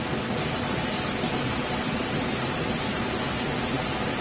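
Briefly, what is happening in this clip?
Steady rushing and splashing of a small, light waterfall falling onto boulders and into a shallow pool.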